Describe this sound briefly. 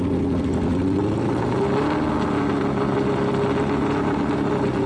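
Drag-racing motorcycle engines.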